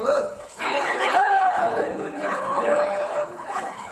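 Overlapping chatter of students' voices in a large, echoing classroom, dipping briefly about a second in.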